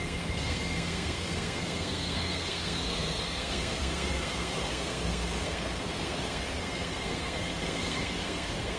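Steady factory-floor din of a KUKA robotic spot-welding line: a broad roar with a low electrical hum that comes and goes, and a thin steady high tone.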